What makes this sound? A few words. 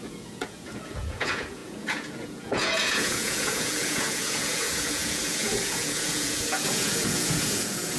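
running water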